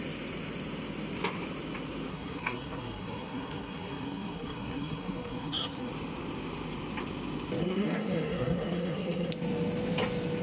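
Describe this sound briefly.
JCB 3DX backhoe loader's diesel engine running steadily while the rear bucket digs and dumps mud, with a few short sharp knocks along the way.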